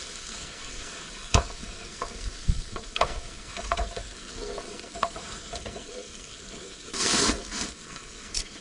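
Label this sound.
frying pan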